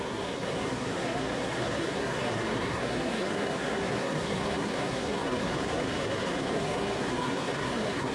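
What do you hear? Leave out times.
Haas UMC-750 five-axis CNC mill machining a metal part under flood coolant.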